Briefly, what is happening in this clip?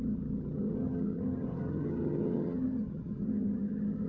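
ATV (quad bike) engine running under way on a rough dirt trail, its revs rising and falling with the throttle.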